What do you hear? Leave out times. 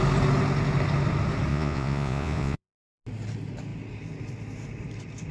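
A dump truck drives past close by.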